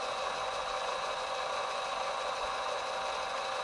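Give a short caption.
Electric motor and gear train of a WPL B-1 1/16-scale RC military rock crawler truck whining steadily as it drives slowly, heard close up from a camera mounted on the truck.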